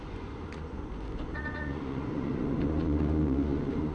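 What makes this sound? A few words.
lorry engine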